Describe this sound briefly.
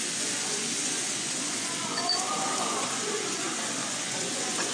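Sliced beef and pork sizzling steadily on a tabletop gas Korean barbecue grill.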